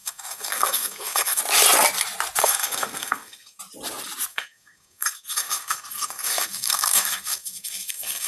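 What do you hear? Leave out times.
Cardboard box and black fabric sheath of a folding multi-tool being handled and opened by hand.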